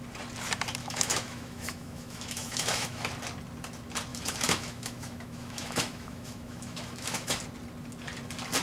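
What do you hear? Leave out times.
Brown packing paper crinkling and rustling in irregular bursts as a kitten shifts and paws about inside it.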